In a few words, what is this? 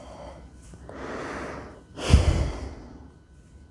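breathing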